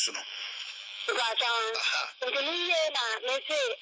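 A voice speaking, heard through the thin, band-limited sound of a radio or phone line, with a steady hiss behind it.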